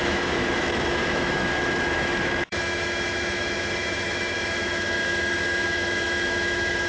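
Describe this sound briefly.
Steady cabin noise of a UH-60 Black Hawk helicopter in flight.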